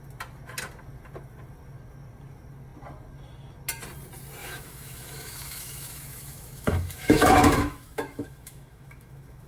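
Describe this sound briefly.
Pan and utensil knocks in a kitchen.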